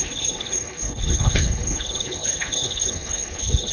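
Insects chirring steadily: a continuous high, pulsing trill with a lower trill that repeats in short bursts, and a single sharp click about one and a half seconds in.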